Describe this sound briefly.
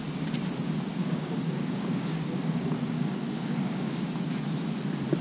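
Steady insect chorus, an even high-pitched hum, over a soft low background rumble, with a couple of faint clicks.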